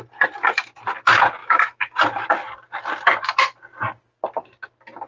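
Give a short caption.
Stiff clear plastic packaging crackling and creaking in irregular sharp snaps as it is cut and pulled apart with a knife.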